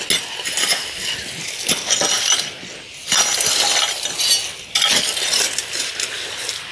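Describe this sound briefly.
Steel digging bar and hand tools striking stones and gravel: sharp, irregular metallic clinks.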